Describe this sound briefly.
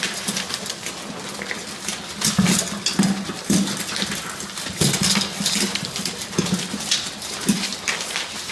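A litter of six-week-old Labradoodle puppies eating dry kibble from a stainless steel pan: irregular crunching and clicking of kibble and pan, with paws shuffling on newspaper.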